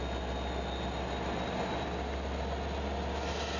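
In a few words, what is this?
train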